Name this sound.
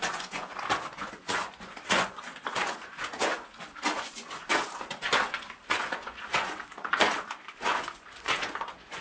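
footsteps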